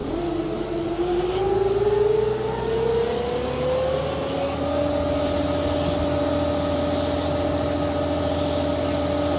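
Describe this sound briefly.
Concrete mixer truck's diesel engine running steadily.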